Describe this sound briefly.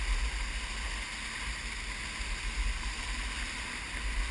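Wind buffeting the microphone of a water skier's head-mounted camera, with the steady hiss of water spray from the skis planing behind a tow boat.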